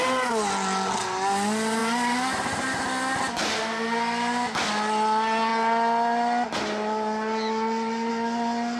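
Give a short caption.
Renault Clio R3 rally car's naturally aspirated four-cylinder engine at full effort.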